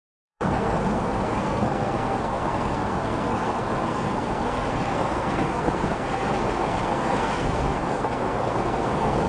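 Silent for about a second, then a full-size Ford Bronco driving on a road, heard from inside the cab: a loud, steady drone of engine, tyres and road noise.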